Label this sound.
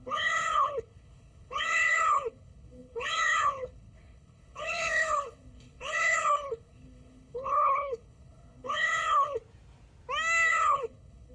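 cat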